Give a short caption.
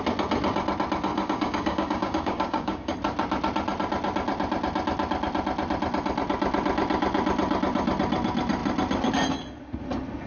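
Hydraulic breaker on a Hyundai crawler excavator hammering rock in a rapid, steady rattle of blows.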